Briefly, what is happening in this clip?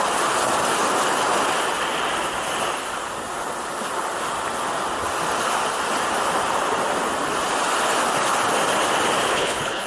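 Gentle ocean surf.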